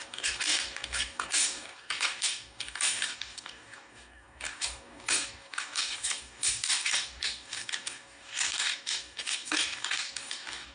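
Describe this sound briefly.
Tubular poles of a Trekology folding backpacking chair being pulled apart and knocking together as the frame is broken down: a run of irregular sharp clicks and clacks.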